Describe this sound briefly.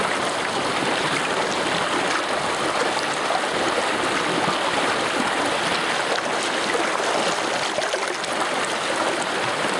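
Rain-swollen mountain stream rushing and splashing close up, a steady wash of running water.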